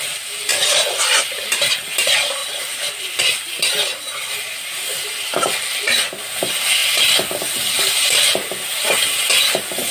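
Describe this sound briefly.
Potato wedges frying in a little oil in a kadai, sizzling, while a spatula scrapes and clacks irregularly against the pan as they are stirred and turned.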